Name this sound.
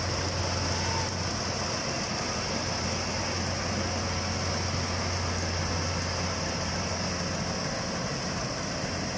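combine harvester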